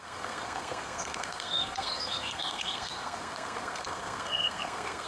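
Birds chirping in short calls over a steady rushing, stream-like background, with a few sharp clicks: an outdoor nature-ambience effect in a game.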